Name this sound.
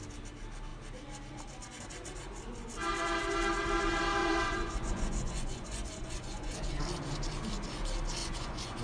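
crayon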